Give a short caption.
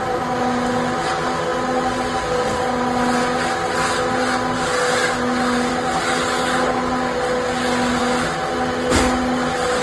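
Steady hum of an electric machine's motor.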